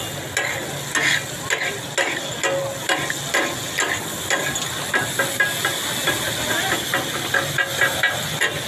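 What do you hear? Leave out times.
Two flat metal spatulas chopping and scraping on a large hot griddle (tawa), clacking rapidly and unevenly against the metal while oil and minced meat sizzle: the clatter of katakut being cooked.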